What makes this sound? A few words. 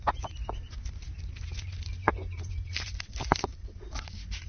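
grinding stone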